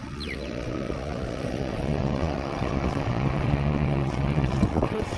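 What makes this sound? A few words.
wind noise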